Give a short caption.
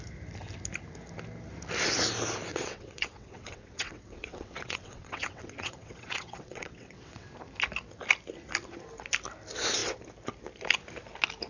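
Close-miked eating by hand: wet chewing and mouth clicks, with fingers squishing rice into curry gravy.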